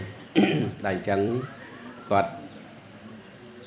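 A man speaking Khmer into a handheld microphone: a monk preaching in short phrases, with a pause of about a second and a half near the end.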